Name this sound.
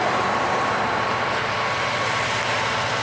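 diesel locomotive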